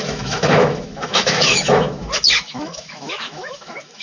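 A mongoose troop chattering: many short, overlapping squeaky calls and churrs, louder in the first half and fading toward the end.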